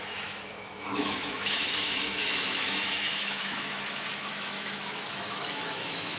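Squat toilet being flushed: a sudden rush of water about a second in, which then runs on steadily.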